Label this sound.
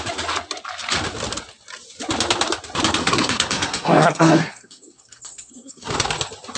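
pigeon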